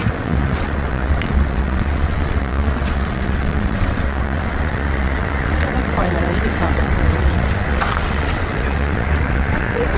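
Steady low rumble of distant jet airliners' engines taxiing and waiting at the airport. Faint voices come in from about six seconds in.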